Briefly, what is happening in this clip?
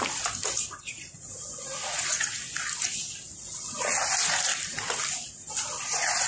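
Hands kneading and squeezing wet sand-and-cement slurry in a plastic tub: wet squelching and sloshing that comes in irregular surges with short pauses between strokes.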